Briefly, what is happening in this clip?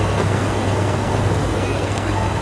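Steady background hiss with a low hum, broken by a few faint clicks and light rustling.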